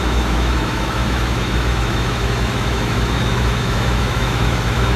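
Steady low hum with an even hiss underneath, unchanging throughout, with no distinct events.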